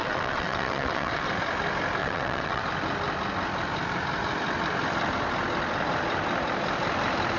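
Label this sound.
truck engine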